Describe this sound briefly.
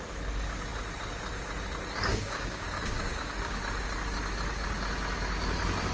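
Scania R560's V8 diesel engine pulling as the truck approaches, growing louder to its loudest point as it passes.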